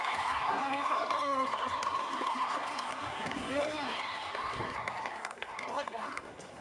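Rodeo crowd cheering and shouting, many voices overlapping, with a few long held shouts; it eases off near the end.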